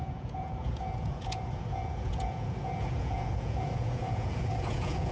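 Level-crossing warning bell ringing steadily at about two strikes a second, while an approaching Shintetsu electric train's rumble grows steadily louder. Sharp clicks from the wheels start about four and a half seconds in as the train draws near.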